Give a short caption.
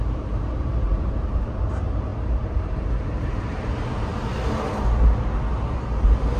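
Motor vehicle running, a continuous low rumble of engine and road noise.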